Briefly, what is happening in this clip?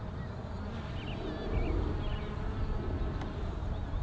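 Hubsan Zino quadcopter's propellers buzzing as it flies out and away.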